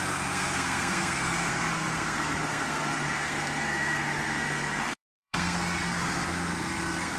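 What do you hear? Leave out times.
Luzhong 1004A tractor's diesel engine running steadily with its wheels on the rollers of a test bench.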